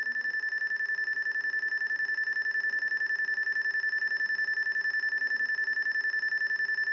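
IBM ThinkPad 600E's built-in speaker giving one long, unbroken high-pitched beep during its power-on self-test. It is a POST error alarm, which the owner puts down to a keyboard error from a stuck key.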